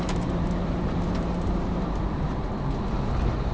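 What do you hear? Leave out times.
Steady road and engine noise inside a motorhome driving on a freeway, the engine's low hum shifting in pitch now and then.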